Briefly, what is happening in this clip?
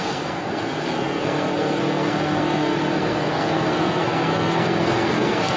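Turbocharged 2.0-litre four-cylinder engine of a 2013 Hyundai Santa Fe, heard from inside the cabin under hard acceleration.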